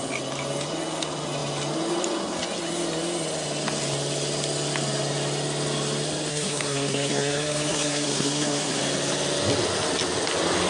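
A motor vehicle's engine running nearby with a steady hum. Its pitch drops about nine seconds in and rises again near the end. Scattered light clicks of a knife cutting vegetables over a foil pan sit on top.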